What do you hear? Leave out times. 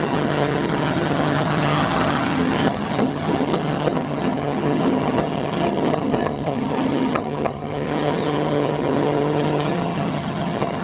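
Iyo Railway streetcars running on street track: a tram pulling away with its motor and steel wheels sounding on the rails, mixed with road traffic.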